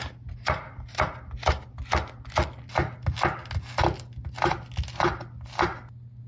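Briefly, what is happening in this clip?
Kitchen knife slicing green onion and chilies on a wooden cutting board.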